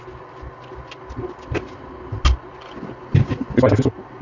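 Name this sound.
plastic part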